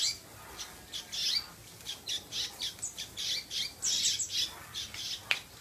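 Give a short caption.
Domestic canary singing continuously in long runs of rapid, high-pitched trilled notes.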